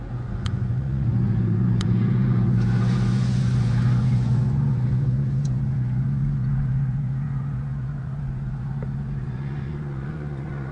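A low, steady motor hum that swells to its loudest about three and a half seconds in and then slowly fades.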